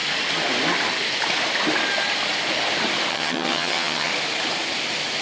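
Steady rush of running water, like a stream or waterfall.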